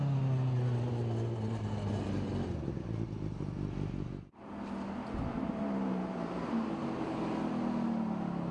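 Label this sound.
race car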